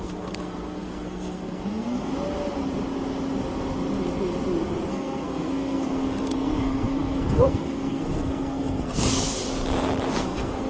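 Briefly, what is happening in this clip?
Engine of a mobile boat hoist (travel lift) running under load while it carries a narrowboat.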